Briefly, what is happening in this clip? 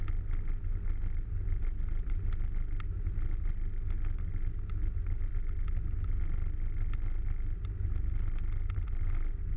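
Cessna 172's four-cylinder piston engine and propeller running steadily at low power, heard from inside the cabin as a loud low drone. Frequent light clicks and rattles sound over it throughout.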